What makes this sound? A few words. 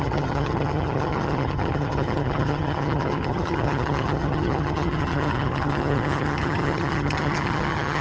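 wind, traffic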